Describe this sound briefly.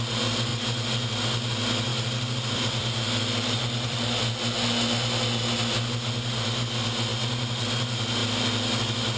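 Parrot AR.Drone quadcopter's four motors and propellers running close to the microphone.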